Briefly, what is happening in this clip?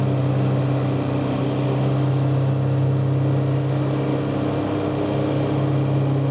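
John Deere 3046R compact tractor's diesel engine running steadily under heavy load while driving a 12-foot Woods Turf Batwing rotary mower through tall, heavy grass; the tractor is near the limit of what it can pull.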